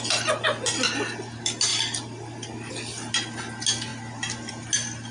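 Forks and spoons clinking and scraping against ceramic bowls as noodles are stirred and eaten: irregular sharp clicks, several in the first two seconds and sparser after. A steady low hum sits underneath.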